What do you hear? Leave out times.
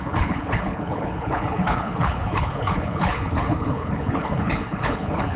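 Pakistan Railways ZCU-20 diesel-electric locomotive on a departing passenger train.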